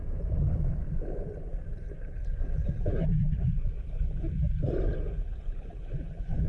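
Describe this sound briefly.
Muffled underwater rumble and water noise from a camera held below the surface.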